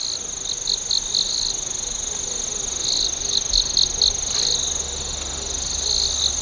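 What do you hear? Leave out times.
Evening insect chorus.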